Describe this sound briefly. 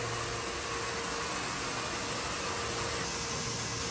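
Multi-spindle NC router machining clear acrylic sheet, with its dust-extraction suction running.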